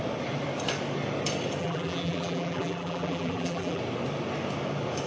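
A commercial gas-range burner flame running steadily under a roti, over a steady low hum. A few light metal clinks of tongs against the burner ring come through.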